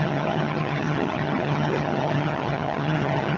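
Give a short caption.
Steady background hiss, an even noise with no distinct events.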